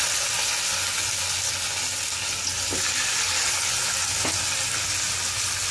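Marinated chicken leg pieces sizzling in hot oil in a non-stick kadai as they are laid in: a steady frying hiss, with a couple of faint knocks as the pieces are set down.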